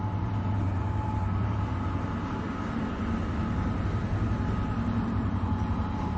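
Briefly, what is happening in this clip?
Freightliner Class 66 diesel locomotive's two-stroke V12 engine running as it hauls a freight train past, growing louder as it approaches.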